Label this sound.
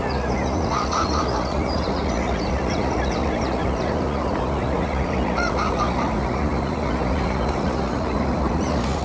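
goose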